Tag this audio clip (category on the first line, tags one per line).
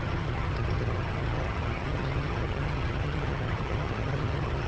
Soundscapes > Urban
2025
81000
Albi
Binaural
birds
City
field-recording
France
FR-AV2
Friday
garden
grey-sky
in-ear
in-ear-microphones
July
Morning
Occitanie
OKM1
OKM-I
Soundman
Tarn
Tascam